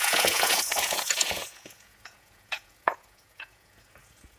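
Tomato sauce hitting hot oil and fried onion in a frying pan, sizzling loudly for nearly two seconds before dying away. A few light clicks and taps follow as the bowl and spatula touch the pan.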